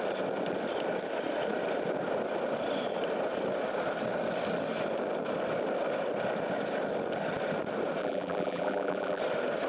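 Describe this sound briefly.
Mountain bike tyres rolling over a hard-packed gravel fire road, a steady rough rolling noise picked up by a camera mounted on the handlebars.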